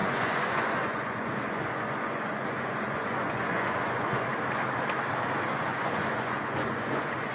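Car driving along a street, heard from inside the cabin: a steady engine hum under even tyre and road noise.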